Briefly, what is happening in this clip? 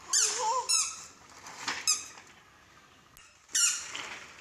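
Squeakers in a toddler's squeaky shoes, squeaking over and over as the baby steps along in a walker.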